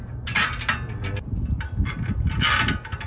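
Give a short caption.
Steel welding-table frame parts and bolt hardware clinking and rattling as a larger bolt and nut are fitted to the crossbar: a handful of sharp metallic clinks with light clicking between them.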